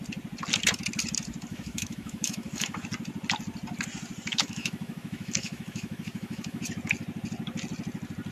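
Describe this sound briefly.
A small engine running steadily on the boat, a low even hum with a fast pulse, with scattered sharp clicks and knocks over it.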